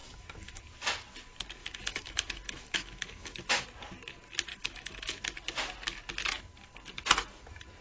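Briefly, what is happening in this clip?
Typing on a computer keyboard: an irregular run of quick key clicks, with a few louder strokes among them.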